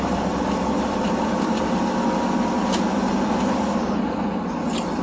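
Tractor-trailer heard from inside the cab while driving: a steady engine drone with road noise.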